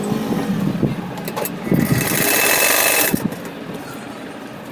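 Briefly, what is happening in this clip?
Sewing machine stitching fabric.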